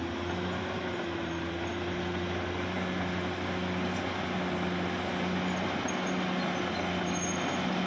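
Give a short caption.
Caterpillar D6R XL bulldozer's diesel engine running steadily under load while it pushes dirt.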